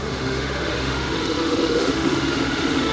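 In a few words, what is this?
combine harvester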